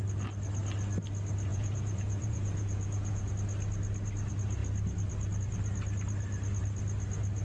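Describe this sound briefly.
Loud, steady low hum, like an engine or motor running, with a steady high-pitched trill over it.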